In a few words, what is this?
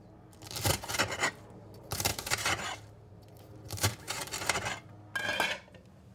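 knife chopping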